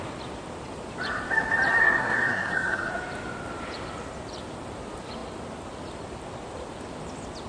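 A rooster crowing once, faint, in one drawn-out call of about two seconds that starts about a second in and sags in pitch at the end. A few tiny bird chirps sound against near silence.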